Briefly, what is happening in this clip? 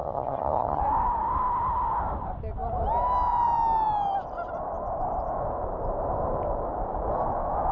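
Wind rushing over an action camera's microphone in flight under a tandem paraglider, a steady rumble with a wavering whistle.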